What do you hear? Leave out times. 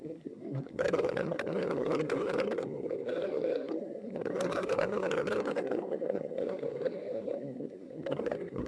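Muffled underwater noise from a camera below the surface.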